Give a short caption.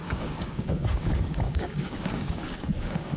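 Footsteps through long grass with rustling and irregular handling knocks as a small FPV quadcopter is carried by hand, heard through its onboard action camera.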